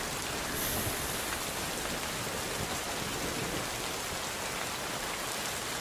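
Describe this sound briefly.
Steady rain falling, heard as an even wash of noise.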